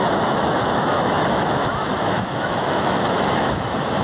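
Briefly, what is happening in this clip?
Steady rushing of surf breaking on the beach, with wind buffeting the microphone.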